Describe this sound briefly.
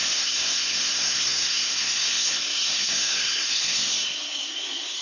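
Electric miter saw running, its spinning blade cutting a spiral groove into a wooden dowel that is turned against it by a handheld electric drill: a steady high motor whine with gritty cutting noise.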